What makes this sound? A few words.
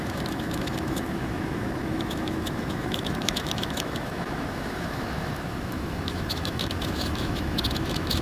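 pen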